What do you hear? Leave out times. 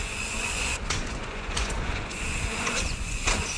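Wind rushing over a bike-mounted action camera's microphone, with tyre noise from a mountain bike rolling on asphalt and occasional short knocks and rattles over bumps.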